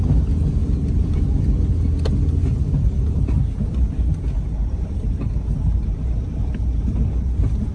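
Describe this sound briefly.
Vehicle driving on a rough dirt track, heard from inside the cabin: a steady low engine and road rumble.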